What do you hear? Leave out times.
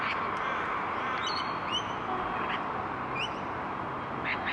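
Birds calling in short, sharp calls and squawks over a steady outdoor background noise.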